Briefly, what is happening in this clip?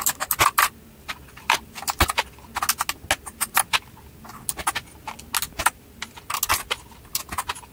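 Keys clicking and clacking on a Redgear Shadow Blade mechanical keyboard, in irregular clusters of strokes with short pauses between them.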